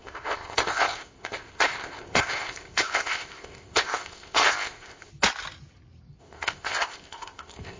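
Hard plastic toy guitar being smashed with a hammer: a series of sharp cracks, about six loud blows in the middle, with smaller crackling of breaking plastic between them and fainter clicks of pieces near the end.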